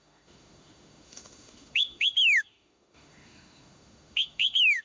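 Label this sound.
bulbul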